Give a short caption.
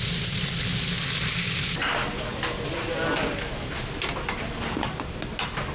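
Fish frying in shallow oil in an iron pan, a steady, dense sizzle.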